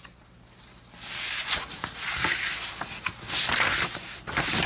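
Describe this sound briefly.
Sheets of paper and spiral-bound notebooks being handled: loose printed pages rustling and sliding against each other as stacks are shuffled and sorted. It comes in irregular bursts with a few short lulls.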